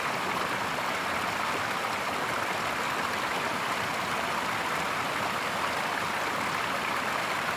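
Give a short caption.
Small stream of spring water splashing steadily from a spout and over a low drop into a shallow pool: an even, unbroken rush of water.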